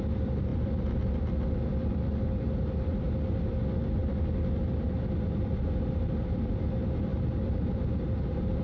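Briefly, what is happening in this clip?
Airbus A320 jet engines at climb power heard inside the cabin during the climb after takeoff: a steady, loud low rumble with a constant droning hum over it.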